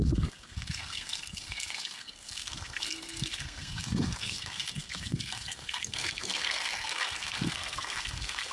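A thin stream of water trickles from a hose pipe into a plastic bowl as rice is rinsed by hand, with small splashes and overflow dripping into a metal pot below. A low rumble fills the first moment, and a louder one starts abruptly near the end as the trickling stops.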